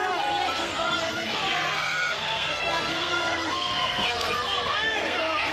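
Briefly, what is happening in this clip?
Cage-side crowd and corners shouting, many voices yelling at once.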